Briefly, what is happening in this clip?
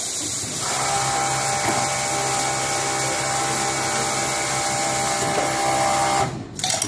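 An automated Pegasus industrial sewing unit.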